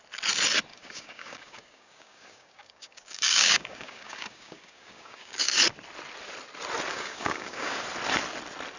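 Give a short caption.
The zip on the cover bag of an Iron Man 4x4 Delta Wing vehicle awning being pulled open, with several short, sharp rasps.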